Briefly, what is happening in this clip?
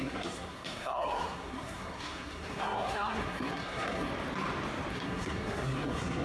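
Footsteps on a hard floor and paving, heard as scattered sharp clicks, over steady background noise.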